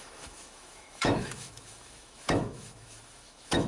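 Iron pry bar jabbed against the base of a corrugated-metal shed in an attempt to lever it over: three sharp blows about a second and a quarter apart, each ringing briefly.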